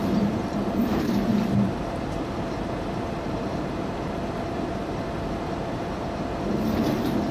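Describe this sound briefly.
Front-loading washing machine running a wash cycle.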